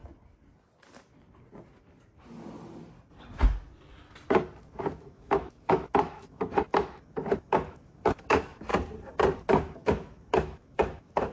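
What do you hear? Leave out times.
Eggs being set one by one into a clear plastic egg tray in a refrigerator door.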